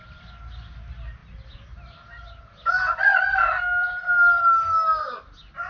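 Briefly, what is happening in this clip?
Rooster crowing.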